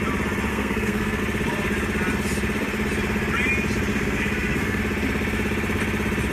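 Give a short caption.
Sailboat's auxiliary engine running steadily at low speed, an even rapid chugging.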